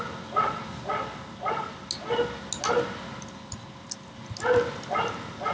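A dog barking repeatedly in the background, faint, about two barks a second with a pause of a second or so in the middle.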